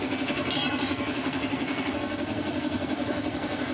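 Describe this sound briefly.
A steady engine drone runs throughout.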